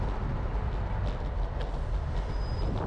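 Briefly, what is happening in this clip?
City street traffic, cars and buses passing, heard from a bicycle riding through the streets over a steady low rumble.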